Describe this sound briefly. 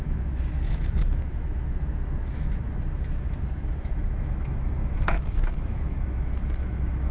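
Road and engine rumble heard from inside a moving car.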